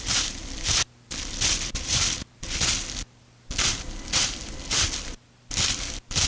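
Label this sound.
digging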